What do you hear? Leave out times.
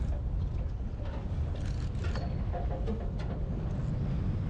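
Low, heavy rumble of wind and boat noise on the open deck of a sportfishing boat at sea.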